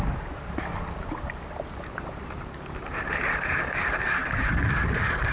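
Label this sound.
wind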